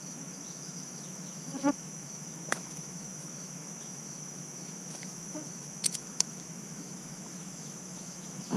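Steady high-pitched chorus of insects such as crickets, with a few short sharp clicks and knocks scattered through it and one brief louder handling noise near the end.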